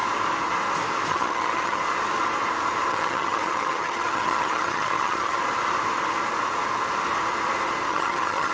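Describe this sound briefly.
Wind turbine's electric service chain hoist running with a steady whine as it hauls its chain and hook.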